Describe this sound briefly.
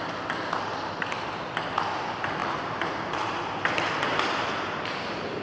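Table tennis rally.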